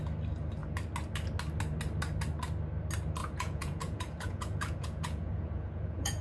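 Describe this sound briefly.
Two raw eggs being beaten in a ceramic bowl with chopsticks.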